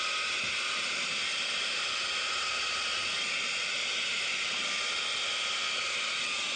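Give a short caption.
Carpet extractor's vacuum motor running steadily with a high whine, pulling through the upholstery tool on a cloth car seat.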